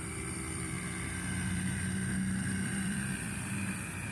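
Low hum of a distant engine, growing louder toward the middle and then easing off, as a motor vehicle passes.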